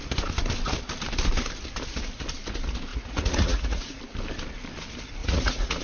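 Transition Relay e-mountain bike riding down a rough dirt trail: a low rumble of tyres on dirt, with irregular clattering knocks and rattles from the bike as it hits roots and rocks.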